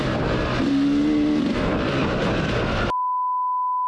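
Dirt bike engine running as the bike rides along a dirt trail, with rushing wind and ride noise. About three seconds in, the sound cuts off suddenly and a steady edited-in beep tone takes its place.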